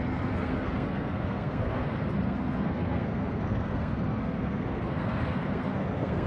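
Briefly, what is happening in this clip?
Wind buffeting the microphone over choppy sea and breaking wavelets, with a steady low drone from the passing bulk carrier's engine beneath it.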